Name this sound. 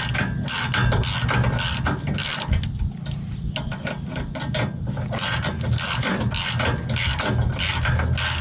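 ratchet wrench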